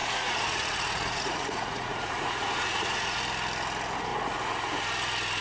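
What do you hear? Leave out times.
Scag Turf Tiger zero-turn riding mower's engine running steadily as the mower is driven about, its sound swelling and easing as it moves.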